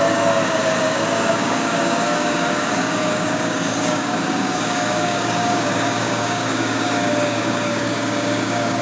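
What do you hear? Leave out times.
Very large truck's diesel engine running with a steady drone and a whine that slowly rises and falls as it manoeuvres.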